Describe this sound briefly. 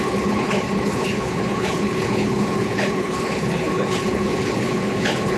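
Live fish flapping and water splashing in a canoe as cage traps are shaken out, heard as many scattered short clicks and slaps over a steady, unchanging hum.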